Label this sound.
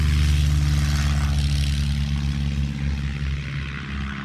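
propeller plane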